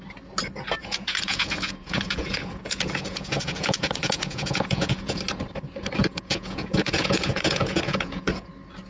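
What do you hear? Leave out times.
1924 Walker Badger 3/4-ton rack jack being worked by hand: rapid metal clicking and rattling from its ratchet mechanism on the steel rack, freshly oiled inside.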